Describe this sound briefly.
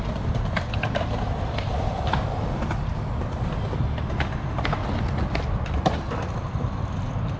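Skateboards on concrete: a steady low rumble broken by many sharp clacks of boards popping, slapping down and hitting ledges.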